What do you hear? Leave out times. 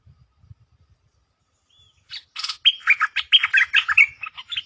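Stripe-throated bulbul singing.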